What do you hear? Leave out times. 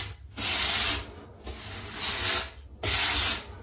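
Grout float scraping wet grout across a river-rock pebble tile floor, pressing it into the gaps between the stones.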